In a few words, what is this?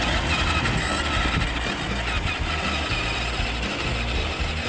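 ride-on toy quad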